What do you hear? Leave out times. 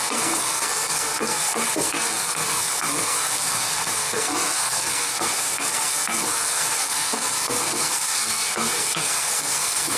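Diced potatoes, onion and tomatoes sizzling in a nonstick frying pan as a wooden spatula stirs the ground spices through them, scraping and knocking against the pan at irregular intervals over a steady sizzle.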